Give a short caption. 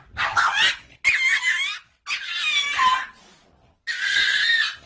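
A dog vocalizing: a few short yips.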